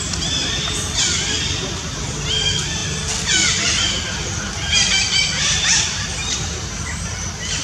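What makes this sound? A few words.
monkey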